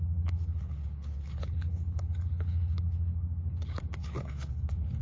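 Tarot cards being moved and slid within a fanned hand, giving light, scattered clicks and snaps, over a steady low rumble.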